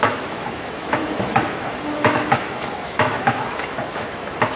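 Hand ratchet wrench with a socket being worked, giving sharp, irregularly spaced clicks about every half second.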